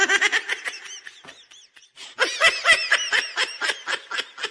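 Quick, even ha-ha-ha laughter, about six pulses a second. It dies away a little under two seconds in, then starts again louder just after two seconds and runs on.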